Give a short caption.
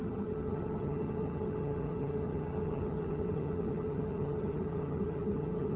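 Cabin noise of a CRJ-200 regional jet in descent: a steady rush of air with the hum of its rear-mounted GE CF34 turbofans.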